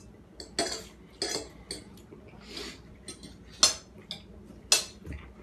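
Metal forks clinking and scraping against dinner plates of noodles: a scatter of short, sharp clinks, the two loudest near the end.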